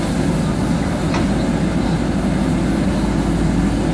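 JCB 3DX backhoe loader's diesel engine running steadily under load while the backhoe arm digs in the mud.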